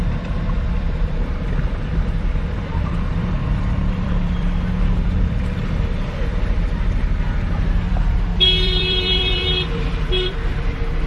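Steady low rumble of a vehicle driving, heard from inside the cabin. Near the end a vehicle horn sounds for about a second, then gives one short second toot.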